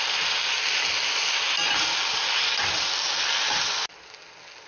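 Chopped onions and tomatoes sizzling in oil in a stainless steel pan, with a slotted metal spatula stirring and clicking against the pan a few times. The sound cuts off suddenly about four seconds in.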